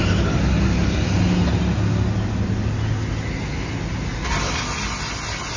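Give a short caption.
Handheld grinder buffing tire rubber with an abrasive disc.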